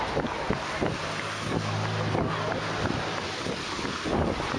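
Wind buffeting the microphone of a camera carried by a runner, with running footfalls about three a second. A passing car's engine hums briefly about two seconds in.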